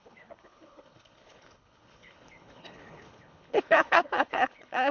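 Pekin duck quacking, a quick loud run of about six quacks starting about three and a half seconds in. Faint small-bird chirps sound before it.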